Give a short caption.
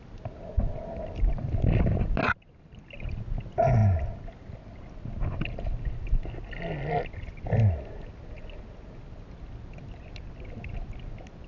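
Water heard underwater by the camera.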